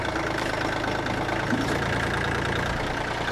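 Kubota diesel tractor engine running steadily, heard from the driver's seat just behind its upright exhaust stack.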